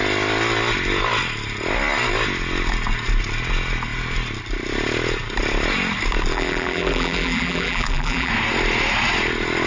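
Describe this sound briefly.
Pit bike engine revving up and down again and again as it is ridden hard over a rough dirt track. Rattles and knocks come from the bike jolting over the bumps.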